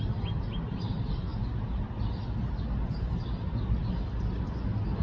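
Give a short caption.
Steady low outdoor rumble.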